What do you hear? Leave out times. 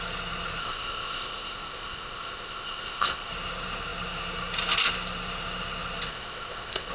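Close handling noise at the microphone.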